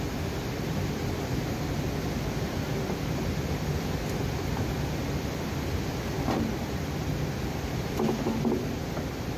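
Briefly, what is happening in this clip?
Steady low hum of a large auto repair shop, with a few light clicks and knocks from car parts being handled.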